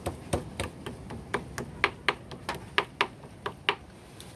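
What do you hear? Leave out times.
Kitchen knives chopping raw tuna on plastic cutting boards, mincing the meat finely.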